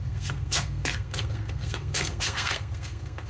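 A deck of tarot cards shuffled by hand, the cards snapping and slapping together every few tenths of a second, the sharpest snap at the very start.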